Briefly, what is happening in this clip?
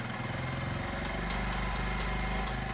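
CD70-type 70cc single-cylinder motorcycle engine running with a harsh knocking rattle from the gearbox, a 'kat kat kat' sound caused by two broken teeth on a transmission gear.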